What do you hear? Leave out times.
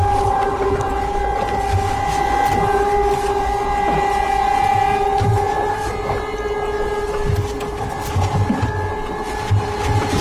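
Steady low droning tones.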